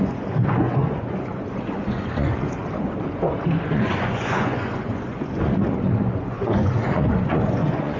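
Choppy sea slapping against the hull of a small boat, with wind buffeting the microphone; irregular knocks of waves on the hull and a hissing wash of water about four and a half seconds in.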